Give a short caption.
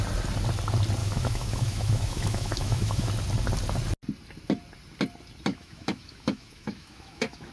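Rounds of dough deep-frying in a wide pan of hot oil over a wood fire.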